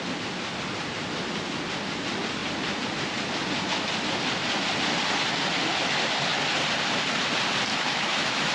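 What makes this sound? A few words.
waterfall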